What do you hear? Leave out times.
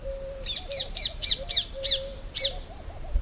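Birds calling.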